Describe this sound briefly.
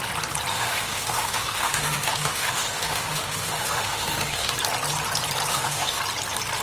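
Terracotta tabletop fountain running: a thin stream of water falls steadily from a clay pot's spout into a terracotta bowl, a continuous trickle.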